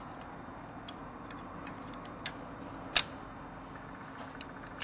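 Sharp metallic clicks from an XCR rifle's parts being fitted back together: one loud click about three seconds in and two close together near the end, with fainter ticks between them over a steady low hum.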